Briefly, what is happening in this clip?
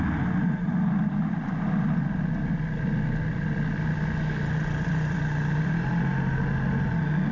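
Motorcycle engine running as the bike rides and slows.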